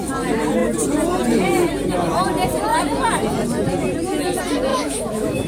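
Several people talking at once, an indistinct chatter of overlapping voices.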